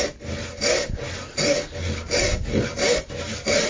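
Brass-backed tenon saw rip-sawing down into the end grain of a board to cut a tenon cheek, with short, even rasping strokes about two a second.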